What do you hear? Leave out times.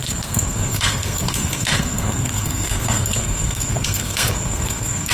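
Wood campfire crackling.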